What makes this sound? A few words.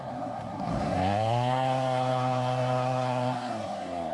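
chainsaw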